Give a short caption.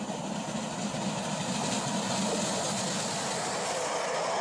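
Steam locomotive 35028, a rebuilt Merchant Navy class Pacific, working a train of Pullman coaches. The rumble of locomotive and coaches grows louder as the train draws near and runs past close by.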